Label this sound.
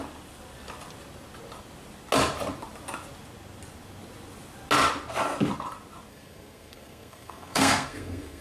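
object handling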